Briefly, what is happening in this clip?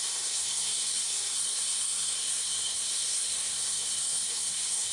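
Power saw ripping a board lengthwise into feather-edge boards: a steady, loud, high-pitched hiss of the blade cutting through the wood.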